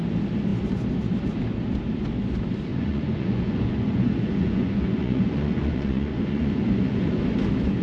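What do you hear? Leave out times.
Road and tyre noise inside a Tesla's cabin while driving.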